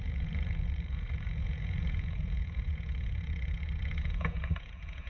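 Wind buffeting the microphone of a moving camera: a loud, unsteady low rumble, with a few clicks near the end as it drops away.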